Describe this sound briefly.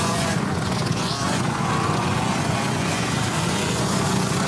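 125 outlaw dirt karts racing round a dirt oval, their engines revving up and falling off as they take the turns, over a steady low rumble.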